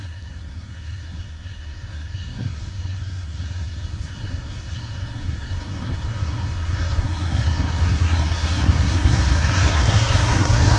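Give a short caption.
Approaching BNSF freight train: the deep rumble of its diesel locomotives and the noise of wheels on rail grow steadily louder as the lead locomotive comes close, with a few light knocks along the way.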